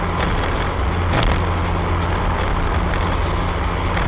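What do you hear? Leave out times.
Steady in-cabin drone of a Suzuki SX4 cruising at highway speed: its four-cylinder engine breathing through an aftermarket K&N Apollo intake filter, mixed with tyre and road noise. The drone is loud and even throughout, heaviest in the low end.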